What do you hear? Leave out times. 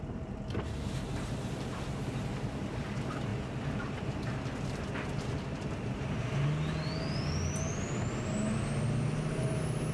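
A car driving through strong wind: a loud, steady rush of wind and road noise under a low engine hum.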